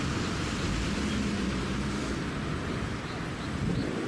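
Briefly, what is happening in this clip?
Road traffic passing on a street, a steady noise with wind on the microphone.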